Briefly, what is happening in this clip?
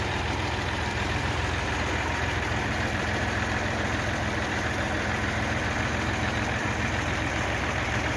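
Massey Ferguson 7250 DI tractor's diesel engine idling steadily.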